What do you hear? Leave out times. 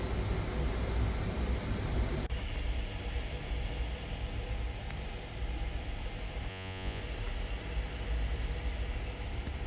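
Steady low hum and hiss of room background noise, of the kind a fan or air conditioner makes.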